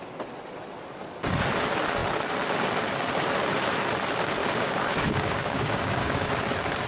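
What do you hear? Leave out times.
Rain falling steadily on a moored sailboat at night during a thunderstorm, a dense hiss with fine drop ticks.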